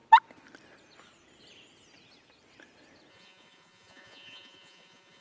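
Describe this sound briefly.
Turkey yelping.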